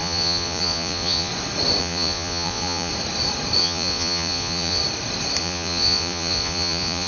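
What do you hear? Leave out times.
A chorus of crickets and other insects trilling steadily, several high-pitched trills layered over one another.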